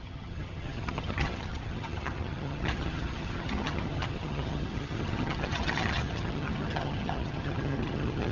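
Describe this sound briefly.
Wind buffeting the microphone of a mountain-bike-mounted camera at speed, over the rumble of tyres on a dirt trail, with scattered clicks and rattles from the bike.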